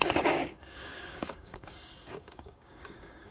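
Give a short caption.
Plastic support leg of an Isofix car-seat base being extended with its release button held in, lowered two notches.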